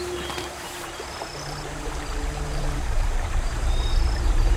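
Forest ambience with scattered short bird chirps over a faint hiss, and a low drone that swells louder toward the end.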